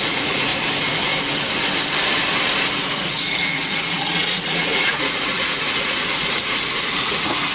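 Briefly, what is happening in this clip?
Band saw running and cutting fresh, green log wood: a steady, high-pitched hiss of the blade in the timber over the machine's hum.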